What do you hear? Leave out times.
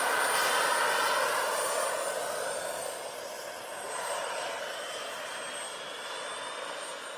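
Turbine engine and rotors of a roughly 1/5-scale Bell 412 model helicopter in flight: a steady high turbine whine over the rotor sound.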